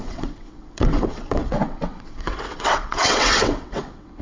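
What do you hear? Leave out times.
Cardboard toy packaging being handled as a window box is slid out of its outer cardboard box.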